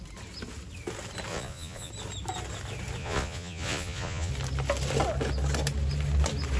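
A woven plastic sack rustling and plastic litter crackling as trash is handled and picked through, with birds calling in the background.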